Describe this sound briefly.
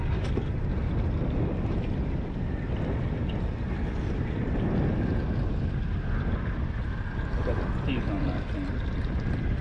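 Wind buffeting the microphone steadily, over water lapping against a small open boat's hull.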